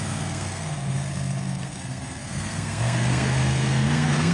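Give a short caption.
Monster truck engine revving as the truck drives, the pitch rising and falling with the throttle.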